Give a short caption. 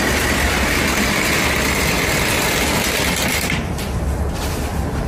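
Room tone: a steady faint hiss over a low hum.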